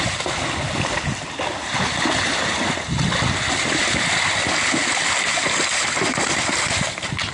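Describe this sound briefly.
A pony wading through a muddy pond, its legs splashing and sloshing through the water.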